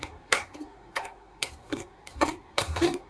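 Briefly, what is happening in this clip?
Metal spatulas scraping and tapping on the frozen steel plate of an Ultratec ICR 2450 roll ice cream machine, spreading ice cream into a thin sheet.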